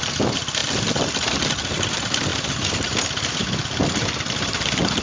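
Motorcycle engine running as the bike rides along a bumpy dirt track, heard from on board the moving bike, with an uneven low rumble.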